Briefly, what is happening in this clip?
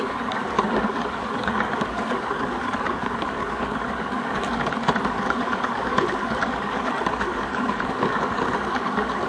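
Small live-steam garden-railway locomotive running along the track, heard from the wagon it is hauling: a quick, steady run of exhaust chuffs and clicks from the wheels and track.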